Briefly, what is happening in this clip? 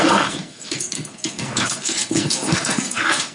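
Two dogs play-fighting.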